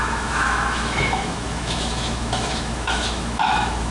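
Light kitchen handling: a few soft clicks and knocks as a bowl and a metal skillet are handled on the stovetop, with one sharper knock near the end.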